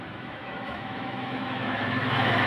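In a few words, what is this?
side cutters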